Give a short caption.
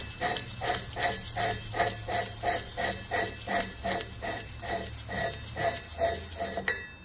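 Threaded metal nose plug being unscrewed from a 155 mm practice projectile's fuze well.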